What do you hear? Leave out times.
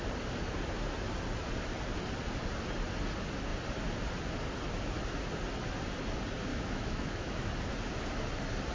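Steady rush of falling water from Ryuzu Waterfall, a cascade on the Yukawa River.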